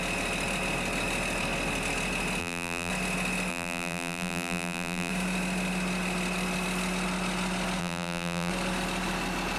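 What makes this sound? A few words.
diesel engine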